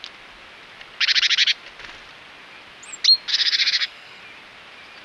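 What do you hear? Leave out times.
Bird sounds.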